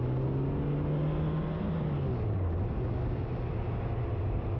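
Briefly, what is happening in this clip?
Vehicle engine running while driving, over steady road noise.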